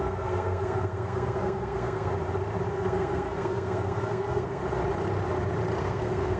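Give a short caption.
Tracked excavator's diesel engine running steadily while it tows a stuck SUV out of a flooded mud pit, a loud, even drone with one strong held tone over a low hum.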